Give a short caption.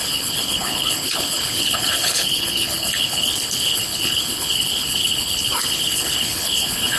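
Steady high-pitched drone of insects, holding at several pitches at once. It is broken by scattered short smacks and clicks of a person eating: chewing meat and sucking it off a bone.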